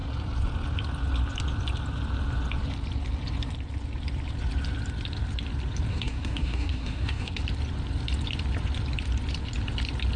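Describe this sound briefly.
Lumpiang togue (bean sprout spring rolls) sizzling in hot oil in a frying pan. A steady hiss.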